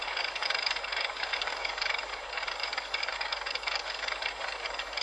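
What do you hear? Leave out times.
Steady road and wind noise inside a moving car, an even hiss throughout.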